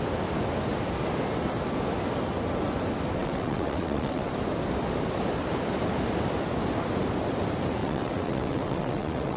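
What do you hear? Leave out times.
Fast-flowing mountain stream rushing steadily.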